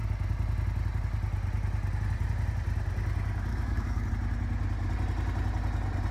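A 2004 Aprilia RSV Mille R Factory's 997cc V-twin idling steadily at about 1,300 rpm through an Arrow carbon-fibre slip-on exhaust. It runs loud and even, with a low rumble.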